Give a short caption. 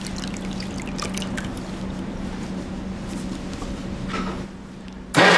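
Electric blender motor run in short pulses.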